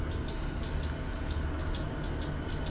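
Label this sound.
fishing reel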